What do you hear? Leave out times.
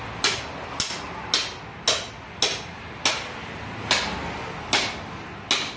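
Meat cleaver chopping into a hanging sheep carcass.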